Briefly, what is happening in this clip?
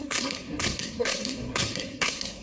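A VFC Glock 18 green-gas blowback airsoft pistol firing.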